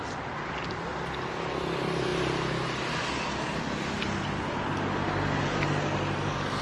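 Road traffic: motor vehicles passing on the street, a noisy rush with a low engine hum that swells about one and a half to two and a half seconds in and again around five and a half to six and a half seconds in.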